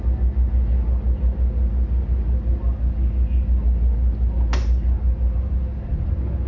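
A ship's diesel engine running with a loud, pulsing low rumble, heard in the wheelhouse, as the engine control levers are worked during berthing. There is a single sharp click about four and a half seconds in, and shortly after, the engine rumble drops and changes.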